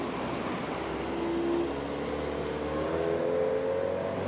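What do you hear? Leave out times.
Street traffic: cars driving past with tyre and engine noise.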